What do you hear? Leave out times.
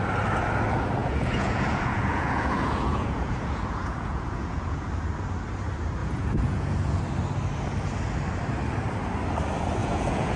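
City street traffic.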